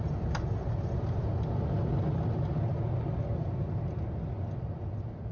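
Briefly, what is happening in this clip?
Cabin noise of an Airbus A350 with Rolls-Royce Trent XWB engines landing: a steady engine and airflow drone on short final.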